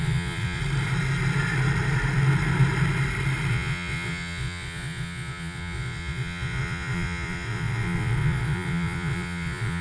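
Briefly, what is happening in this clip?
Two-stroke paramotor engine and propeller running steadily in flight, heard close up from a camera hanging off the frame.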